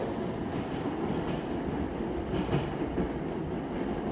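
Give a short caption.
A Kyoto Municipal Subway Karasuma Line train pulls out of the station. Its traction motors give a whine that rises in pitch as it accelerates.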